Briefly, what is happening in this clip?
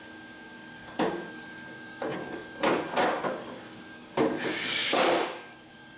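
Welder laying short tack welds on the thin steel door skin of an MGB door.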